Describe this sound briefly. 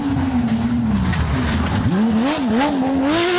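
Porsche 997 GT3 rally car's flat-six engine at full throttle.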